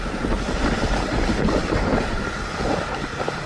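Mountain bike descending a rough forest trail, its tyres rolling over dirt and leaves, with frequent clicks and knocks as the chain and frame rattle over bumps. Wind rumbles on the microphone.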